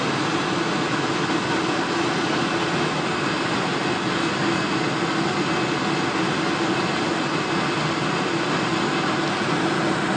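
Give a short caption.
Steady cabin noise of a four-engine KLM Boeing 747 on approach.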